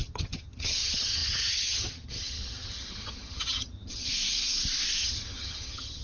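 Two long, even, breathy hisses very close to a binaural dummy-head microphone, one about a second in and another about four seconds in, with a few soft low bumps just before the first.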